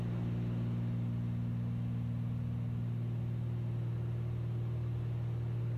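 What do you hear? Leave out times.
Cabin drone of a twin-engine Cessna 310's piston engines in steady cruise: a constant low hum with several steady tones above it, unchanging throughout.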